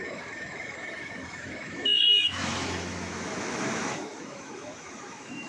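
A vehicle horn sounds once, briefly, about two seconds in, followed by a louder rush of noise for under two seconds. Underneath runs the steady rushing of a swollen, silt-laden mountain river.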